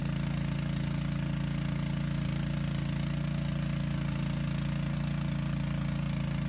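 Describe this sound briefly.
A small engine running steadily, giving a constant, even low hum.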